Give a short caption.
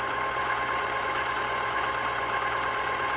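Tabletop chocolate-style fountain running with cheese sauce: its electric motor hums steadily with a clear whining tone.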